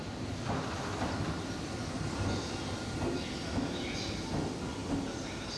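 The last 12-series passenger coach and the trailing EF60 electric locomotive rolling slowly past, the wheels clacking several times over rail joints under a steady rumble.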